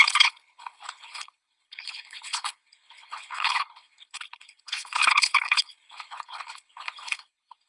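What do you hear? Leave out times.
Craft knife drawn along a clear acrylic square rule, cutting diagonally through patterned paper to miter a frame's corners: a series of short scraping strokes.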